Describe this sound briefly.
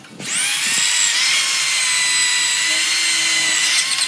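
Electric drill fitted with a wire cup brush and sanding pad, scouring rust off a steel rake head. It comes in three separate runs of harsh grinding, with the motor's whine rising and falling in pitch.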